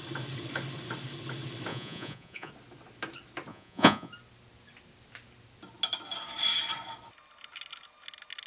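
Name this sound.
metal lathe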